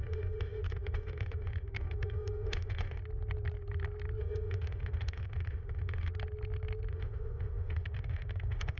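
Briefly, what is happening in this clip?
Beaster BS11 electric scooter's motor whining as the scooter pulls away across sand.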